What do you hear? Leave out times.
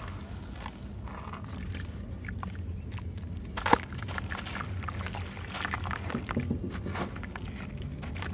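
Hands crumbling and squeezing soft, grainy sand-cement chunks in a tub of water: gritty crunching mixed with wet squelching and sloshing.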